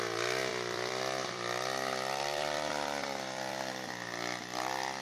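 Trail motorcycle engine revving hard and held at high revs while the bike climbs a muddy slope. Its pitch wavers up and down and dips briefly a few times.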